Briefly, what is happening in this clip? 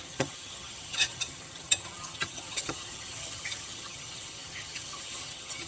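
Eating sounds.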